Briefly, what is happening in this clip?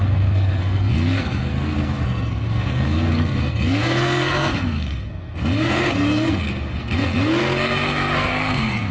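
A lifted mud truck's engine revving hard over and over as it drives through a mud pit.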